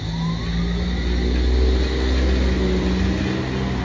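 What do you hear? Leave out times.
London Underground S Stock train pulling away from the platform.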